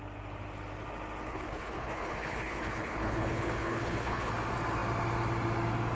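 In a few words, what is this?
vehicle engine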